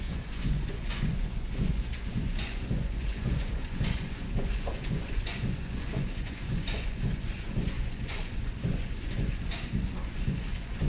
Walking up the wooden staircase to the first floor of the historic mil. The sound of the mechanic that opens the inner water gates to operate the water wheel followed by the sounds of the activated mill mechanic inside the mill.
Enscherange, Rackesmillen, Mühlenmechanik
Das heraufgehen in den ersten Stock dr historischen Mühle auf der hölzernen Treppe. Dann das Geräusch der Mechanik die die inneren Schleusentore zum Antrieb des Mühlenrades öffnet, gefolgt von den Klängen der inneren Mühlenmechaniken.
Les pas dans l’escalier en bois qui mène au premier étage du moulin historique. Le bruit du mécanisme qui ouvre les portes internes pour mettre en marche la roue à aubes suivi du bruit du mécanisme du moulin en action à l’intérieur du moulin.
Enscherange, Luxembourg, 23 September, 20:35